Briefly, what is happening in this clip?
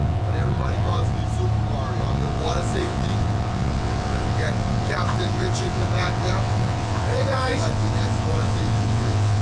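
Tour boat's engine running steadily underway, a constant low drone with a steady hum above it.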